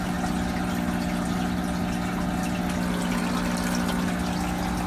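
Aquarium filter running: water trickling into the tank over a steady low hum.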